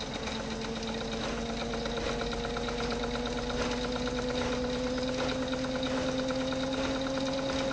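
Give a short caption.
Miele Softtronic toy washing machine running its small motor, with a fast even pulsing from the turning drum. The motor's pitch rises as it starts up.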